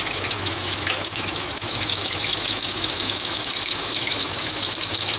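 Flour-coated chicken pieces deep-frying in hot oil in a steel pan: a steady sizzle.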